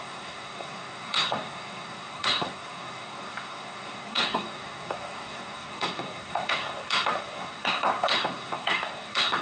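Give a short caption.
Control-panel buttons on a Canon MF113w laser printer being pressed, about two dozen short, sharp clicks at an uneven pace, some in quick pairs, as the menus are stepped through.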